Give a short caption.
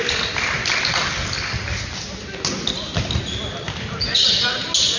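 Basketball game sounds in a gym, echoing: a ball bouncing on the hardwood floor, sneakers squeaking in short bursts, and players and spectators calling out.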